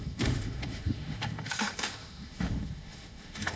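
Heavy-gauge steel fence wire being twisted around a wooden end post with a hand tool: an irregular run of sharp metallic clicks and scrapes, several in quick succession about one and a half seconds in and a few more near the end.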